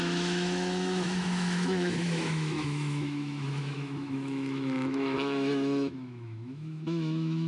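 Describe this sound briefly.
BMW E30 rally car engine held at high revs at full speed.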